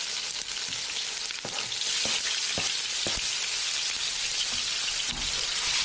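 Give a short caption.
Chopped onion, tomato, garlic and scallions sizzling steadily in hot oil in a large metal pan.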